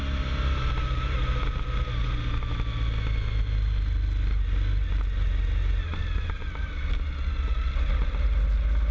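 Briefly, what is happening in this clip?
Vehicle engine running under way uphill, its pitch slowly rising and falling with the throttle, under a constant heavy rumble of wind on the microphone.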